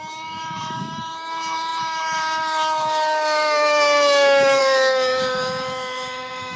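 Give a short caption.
Hangar 9 Aresti 40 radio-controlled aerobatic plane's engine running steadily as the plane makes a pass.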